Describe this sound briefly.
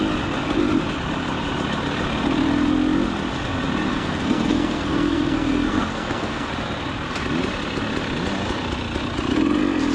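KTM 300 XC-W's single-cylinder two-stroke engine under way on a rough trail, the throttle constantly opened and closed so the pitch keeps rising and falling.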